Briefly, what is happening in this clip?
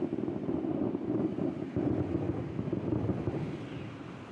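Aerial fireworks going off.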